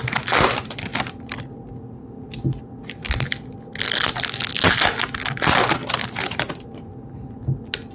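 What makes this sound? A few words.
card pack wrapper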